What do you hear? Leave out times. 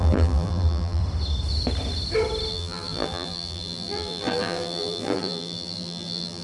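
Crickets chirping faintly and steadily at night.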